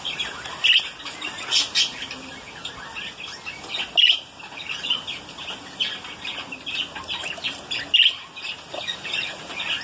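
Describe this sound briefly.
Budgerigars chirping and chattering: a continual run of short, high chirps.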